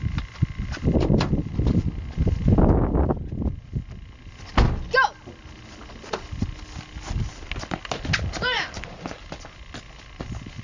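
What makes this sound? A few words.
scuffling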